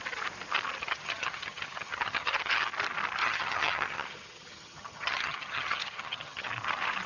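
Rattling and road noise inside the open-sided cabin of a moving small goods vehicle: a constant clatter of many quick knocks over a steady hiss, easing off briefly about halfway through.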